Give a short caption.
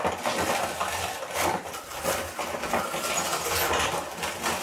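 Chikki brittle being crushed in a hand-cranked meat grinder.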